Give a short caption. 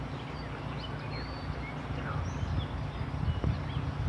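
Outdoor ambience: scattered small bird chirps over a steady low rumble.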